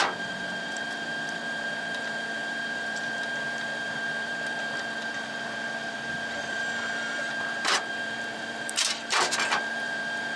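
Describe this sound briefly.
A welding machine running, giving a steady high electrical whine.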